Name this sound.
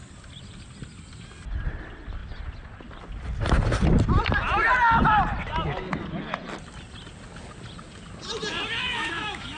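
shouting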